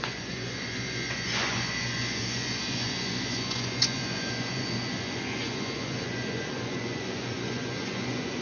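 Steady low hum of supermarket refrigeration and air handling from open refrigerated display cases, growing slightly louder, with a few faint clicks.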